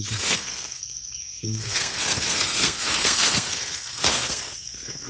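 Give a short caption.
Insects chirring in a steady, high, even tone.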